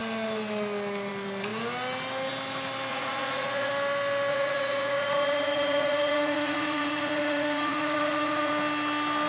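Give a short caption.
Walita RI3109 stand mixer's motor whining steadily as its twin beaters mix flour into carrot cake batter.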